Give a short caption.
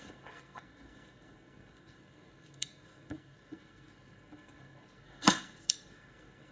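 Cardboard toy box with a clear plastic window being opened and handled: scattered rustling, scraping and crinkling.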